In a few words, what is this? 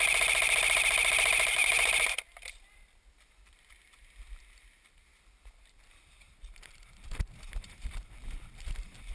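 airsoft gun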